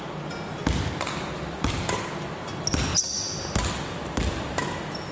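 Badminton net-front footwork on a wooden gym floor: shoes thudding as the player lunges forward and light shuttlecock hits off the racket, about once a second. There is a short high shoe squeak about three seconds in.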